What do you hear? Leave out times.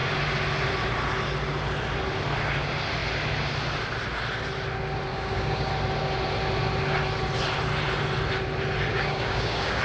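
Airbus A330-200 taxiing past, its twin jet engines at low taxi power: a steady engine whine with a few held tones over a deep rumble.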